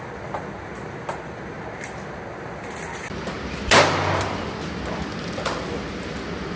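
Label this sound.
pistol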